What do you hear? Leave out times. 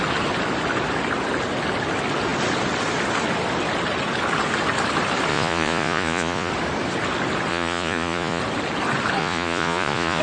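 Steady rushing of ocean surf and sea water washing around a rock pool, an even roar with no breaks.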